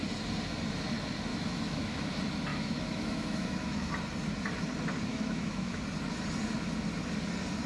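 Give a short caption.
Diesel engines of a KATO hydraulic excavator and a dump truck running steadily, a continuous low rumble, while the excavator loads mud into the truck.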